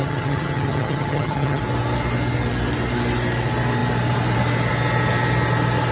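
Steady low machinery hum with a faint, thin high tone over it, from the market's refrigeration and live-fish-tank equipment running.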